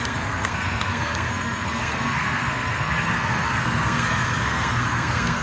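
Steady rumble of distant road traffic, an even hum with no breaks.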